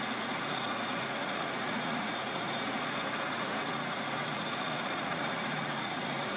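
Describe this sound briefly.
Shopsmith motor running at a steady speed, turning a long stainless rod while it is polished with a rag: a constant hum with a steady high whine.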